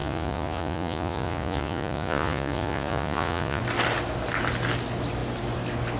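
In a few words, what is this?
hum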